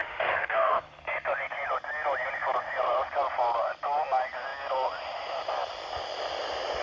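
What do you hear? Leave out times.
Voices of amateur radio stations coming out of a Yaesu FT-470 handheld's speaker, received through the AO-91 FM satellite.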